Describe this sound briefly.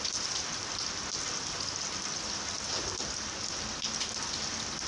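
Steady rain falling into a shallow sheet of standing water on a flat concrete surface, heard close to the water: an even hiss dotted with many small, sharp splashes of single drops.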